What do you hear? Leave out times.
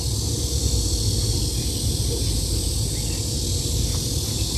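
Outdoor ambience of insects chirping in rapid trills over a steady low rumble.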